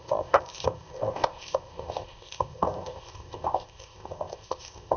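Traditional stone grinder: a hand-turned stone pestle grinding green chillies in the hollow of a stone mortar. It makes irregular clacks and scrapes of stone on stone, two to four a second.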